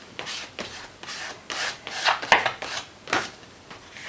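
Fingers rubbing and smearing acrylic paint across a paper journal page, a string of scraping strokes about two a second, with one sharp click a little past halfway.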